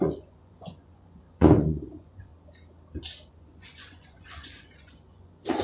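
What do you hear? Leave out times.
Kitchen refrigerator being opened and rummaged through.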